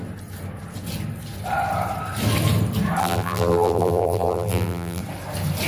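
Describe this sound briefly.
Water from a handheld shower hose running and splashing over a dog's wet fur in a stainless-steel sink.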